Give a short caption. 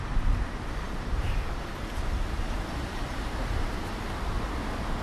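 Street traffic with cars and motorcycles passing, and gusty wind rumbling on the microphone.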